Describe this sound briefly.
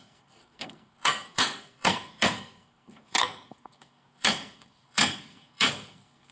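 Hammer blows tapping a steel hanger bracket into place on a wooden beam. The sharp strikes come in quick runs of four or five.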